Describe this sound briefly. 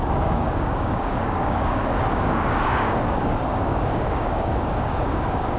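A car driving along a road, with steady low road and engine noise.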